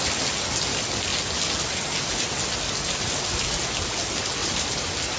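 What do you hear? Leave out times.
Heavy rain pouring down onto a paved patio, lawn and swimming pool: a steady hiss with sharp ticks from nearby drops, more of them later on.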